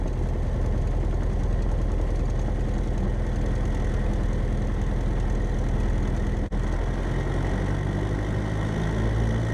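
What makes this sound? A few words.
airplane engine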